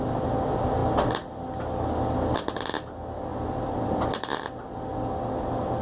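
MIG welder arc crackling in short bursts, three times about a second and a half apart, as thin-gauge sheet-steel patch is stitch-welded to fill a burn-through hole. A steady hum runs underneath.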